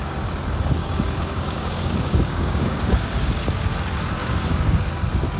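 Off-road vehicle driving on a rough gravel track: a steady low rumble of engine and tyres, broken by many small irregular knocks and jolts.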